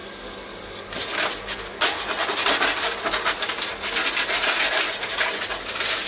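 Yellow transfer paper crinkling and rustling while it is cut with scissors, an irregular run of crackles and snips starting about one and a half seconds in.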